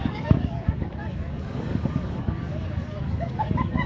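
Background chatter of several people talking at once, over a steady low rumble.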